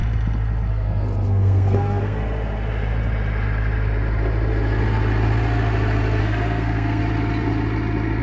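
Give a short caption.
Bobcat skid steer engine running steadily at a distance while the machine pushes snow and drives across the yard.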